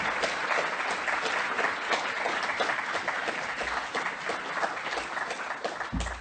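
Audience applauding after a talk; the clapping dies away near the end.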